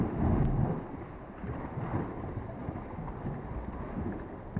waves lapping at Portland Bill, Dorset, UK - waves lapping at Portland Bill
South West England, England, United Kingdom, 18 May